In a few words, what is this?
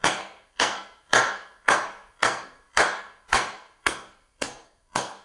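knocking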